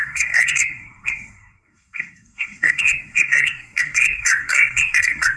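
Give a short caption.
Caged yellow-vented bulbul (trucuk) singing.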